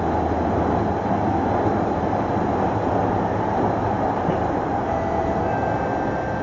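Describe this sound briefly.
Singapore MRT East-West Line train running through a tunnel, heard from inside the carriage: a steady rolling noise of wheels on rail.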